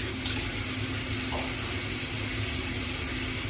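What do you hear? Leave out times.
Water running steadily from a tap as wet hair is held under it.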